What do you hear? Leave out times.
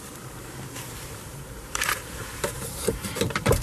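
A Volvo XC60's glove box being handled and opened: small clicks and scrapes.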